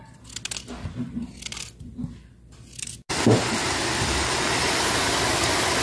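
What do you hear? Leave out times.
Sparse light clicks and handling noises as chunks of peeled potato are moved about in a plastic bowl.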